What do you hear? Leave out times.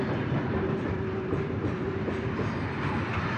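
Train running past on the rails: a steady rumble of wheels with clickety-clack.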